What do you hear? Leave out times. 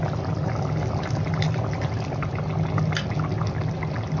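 Coconut-based egg curry bubbling at a steady boil in a metal pot, with a few sharp clicks now and then.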